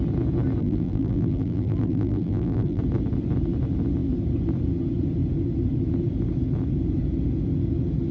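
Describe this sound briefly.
Steady low rumble of cabin noise inside a Boeing 737-800 airliner on descent, from its engines and the air rushing past the fuselage.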